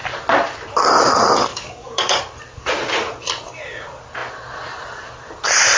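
A woman's breathy exhale after a shot of soju, about a second in. A few light clicks follow, and another breath near the end.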